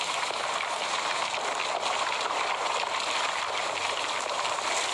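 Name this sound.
rushing noise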